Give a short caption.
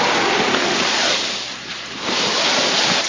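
Water splashing and swishing as Alpacka Caribou packrafts are pushed off through riverbank reeds and paddled in shallow river water. The noise comes and goes in irregular swells, with some wind on the microphone.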